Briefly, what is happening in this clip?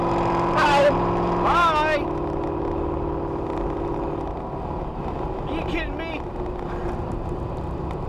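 A 1993 Corvette's LT1 V8 runs at steady high speed, heard from inside the car along with wind and road noise.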